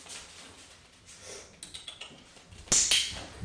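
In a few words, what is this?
dog clicker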